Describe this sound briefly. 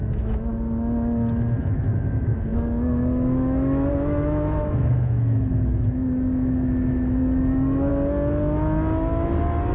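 Porsche Cayman GT4's flat-six engine heard from inside the cabin at full track pace, its pitch climbing steadily under acceleration and dropping sharply at each upshift of the manual gearbox.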